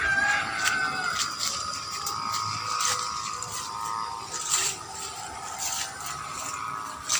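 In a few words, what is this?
rooster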